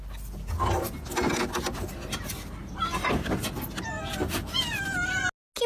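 Cats meowing, a string of rising and falling calls in the second half, after a few scattered knocks and rustles.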